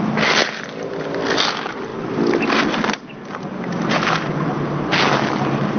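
Footsteps crunching through dry fallen leaves and dead grass, about one step a second.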